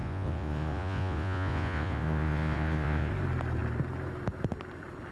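Car engine humming at low speed with tyre hiss on a wet road; the engine note drops lower about three seconds in. A few sharp clicks about four and a half seconds in.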